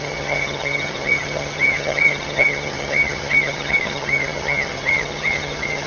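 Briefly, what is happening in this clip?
A night animal's repeated whistled call.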